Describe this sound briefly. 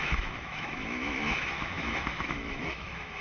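Dirt bike engine revving up and down repeatedly while riding a motocross track, with a steady rushing noise over the mounted GoPro's microphone.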